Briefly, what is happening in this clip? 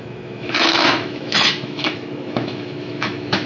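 Plastic cling film crinkling in a few short bursts as it is wrapped around a block of pie dough.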